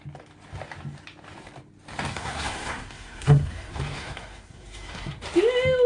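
Sheets of paper rustling and crinkling as they are pulled off a live mud crab, with a thump about halfway through. Near the end a person makes a short held voice sound.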